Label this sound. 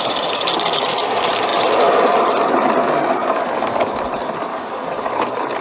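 model train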